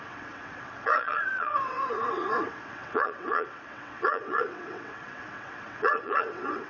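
Pit bull barking. About half a second in comes one long, drawn-out bark that falls in pitch. Short barks follow in twos and a three.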